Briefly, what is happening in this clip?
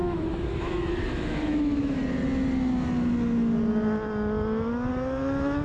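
Onboard sound of a 1000 cc racing superbike's engine on a wet track. The engine note rises and falls repeatedly as the bike accelerates and slows through corners, with a couple of sudden steps in pitch at gear changes, over a steady hiss of wind and spray.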